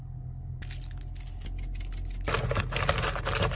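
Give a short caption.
Knife chopping a potato on a plastic cutting board.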